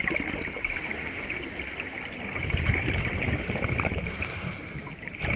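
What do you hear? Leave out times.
Scuba divers breathing through their regulators underwater: a steady hiss with bursts of exhaled bubbles.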